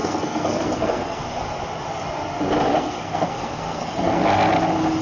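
SKD-914 pipe cutoff and beveling machine running, its ring turning the tracing tool posts around a large pipe: a steady mechanical drive hum that swells louder about two and a half seconds in and again near the end.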